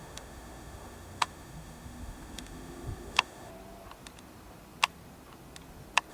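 A series of sharp, irregularly spaced clicks, about eight in all, over a steady low hiss, with a faint rising tone briefly in the middle.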